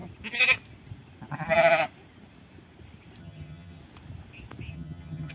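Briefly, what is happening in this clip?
Bleating from a mixed flock of sheep and goats.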